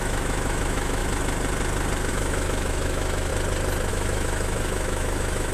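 Heli forklift engine idling steadily, an even hum with no rise or change in pitch.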